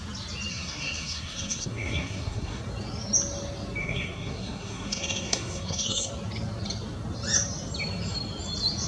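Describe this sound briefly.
Backyard songbirds chirping and singing, several at once.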